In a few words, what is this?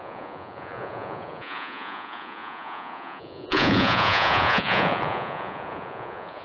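rifle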